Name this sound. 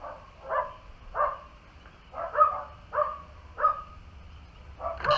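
dog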